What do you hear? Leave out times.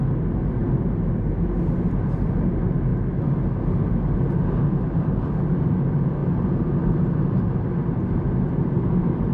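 Steady road and engine noise of a moving car, heard from inside the cabin.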